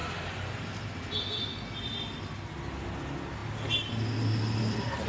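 A vehicle engine running steadily as a low hum that grows louder about four seconds in. Short high-pitched tones sound twice about one and a half seconds in and once more just before four seconds.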